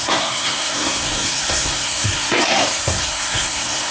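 Ground pork and beef frying in a skillet, a low steady sizzle, with a few light knocks and one louder rustle or clatter about two and a half seconds in.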